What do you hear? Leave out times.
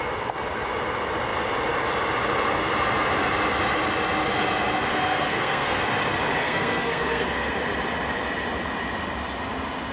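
Electric passenger trains passing at speed on a railway line, making a steady rushing of wheels on rail.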